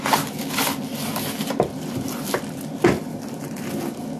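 Retail packaging of a selfie-stick tripod being opened and handled: scattered clicks, rustles and taps, with one sharp knock about three seconds in.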